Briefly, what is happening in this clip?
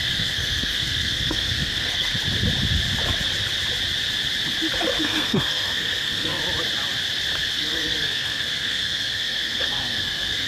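Steady, high-pitched drone of an insect chorus.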